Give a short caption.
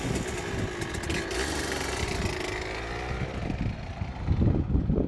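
Yamaha DT125X 125 cc two-stroke single with a full Arrow exhaust, de-restricted, revving hard close by. After a quieter stretch it accelerates away through the gears, its pitch climbing and dropping back at each of several gear changes.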